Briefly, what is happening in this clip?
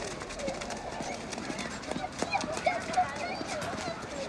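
Outdoor street ambience of indistinct background voices and chatter, with scattered short clicks and no single loud event.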